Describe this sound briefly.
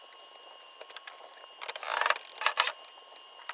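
Sailing line hauled through deck rope clutches and worked at a winch: irregular clicks and rasping of rope and fittings.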